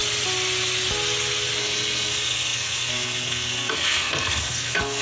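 Cocktail sausages and minced garlic sizzling in oil in a frying pan, stirred with a wooden spoon that knocks against the pan a few times near the end.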